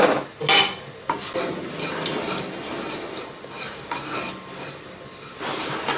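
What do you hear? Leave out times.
Wooden spatula stirring and scraping sugar around a speckled nonstick saucepan.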